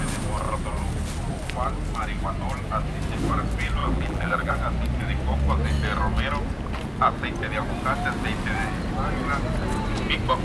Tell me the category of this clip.
Speech > Conversation / Crowd